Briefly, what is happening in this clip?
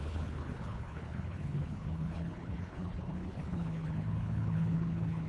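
Street traffic with a motor vehicle engine running, a steady low hum that shifts in pitch a few times.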